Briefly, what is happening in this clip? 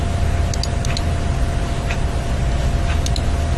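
Background noise of an amateur field recording.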